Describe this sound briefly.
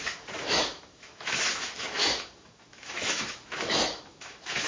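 A karateka stepping in and back and punching at his own pace.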